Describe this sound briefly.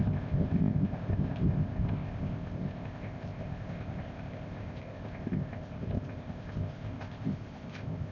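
Boat engines running steadily as boats motor past in the harbour, a low hum.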